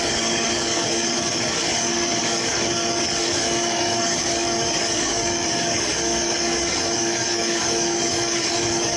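AOKE CNC flatbed sample cutter running as its tool head works a corrugated cardboard sheet: a steady whirring hum with several held tones and a high hiss.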